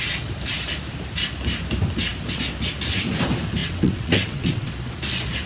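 Felt-tip marker writing on a pad of chart paper: faint, irregular scratchy strokes as the letters are drawn.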